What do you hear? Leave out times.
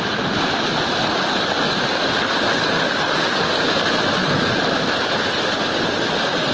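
Floodwater rushing and churning close by, a steady loud wash of moving water.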